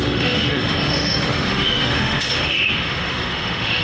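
Street traffic noise: a steady rumble of passing road vehicles, with a few short faint tones over it and a sharp click about two and a half seconds in.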